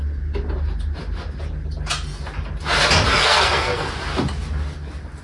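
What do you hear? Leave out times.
Handling noise from an overhead rack of balloon dipping formers being moved and raised: light clicks and knocks.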